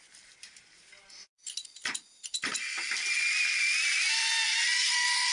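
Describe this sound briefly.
A brazing torch flame hissing steadily as it heats the copper suction-line joint on a heat-pump compressor.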